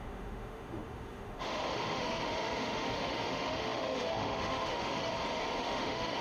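Steady rushing, rumbling noise from a sound-collage soundtrack, cutting in suddenly about one and a half seconds in and holding even.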